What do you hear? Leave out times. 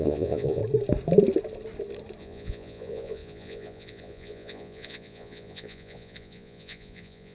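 Water and bubbles rushing past a camera held underwater as a snorkeler dives.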